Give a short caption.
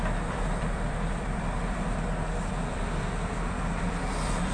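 Volvo crawler excavator's diesel engine running steadily under load while the machine digs, lifts its bucket and swings.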